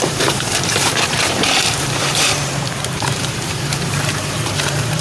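Light rustling and crackling, with two louder rustles about two and two and a half seconds in, over a faint steady low hum.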